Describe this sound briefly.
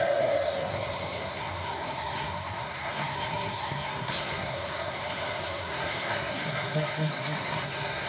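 Lathe turning a mild-steel truck wheel rim: a steady machine whine with several held tones that shift a few times.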